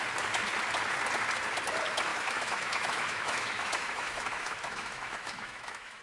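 Audience applauding, a dense patter of many hands clapping, fading out near the end.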